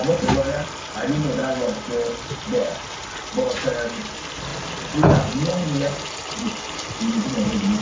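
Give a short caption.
Egusi (ground melon seed) and stockfish frying in palm oil in a pot, stirred with a wooden spoon: a steady sizzle and stir.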